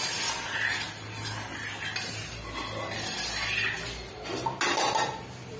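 A steel spoon stirring and scraping inside a small stainless steel saucepan of whey, then a few sharp metal clinks about four and a half seconds in as the pan and spoon are set down.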